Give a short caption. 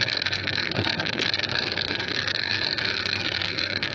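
Mountain bike tyres rolling over a loose gravel road at riding speed, with wind noise on the action camera's microphone; a steady, unbroken rolling noise.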